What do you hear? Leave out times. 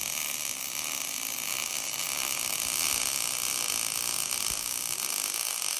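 Electric arc welding on steel.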